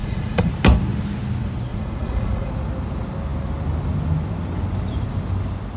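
Two sharp clicks about a third of a second apart, the second louder: the car's plastic fuel filler flap being worked, over a steady low background hum.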